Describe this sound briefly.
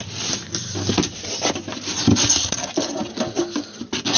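A cardboard box and its plastic wrapping are handled and opened: rustling and scraping with many small clicks and knocks.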